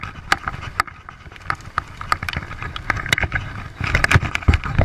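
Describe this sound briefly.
Heavy rain in a storm on an action camera's microphone: gusts of wind rumbling and surging, with many sharp clicks of raindrops striking the camera.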